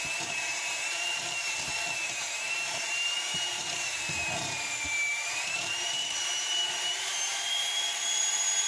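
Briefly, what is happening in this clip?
Electric hand mixer running, its beaters whipping gel food colouring into a thick no-bake cheesecake filling in a bowl. The motor whine wavers in pitch as the beaters work the filling.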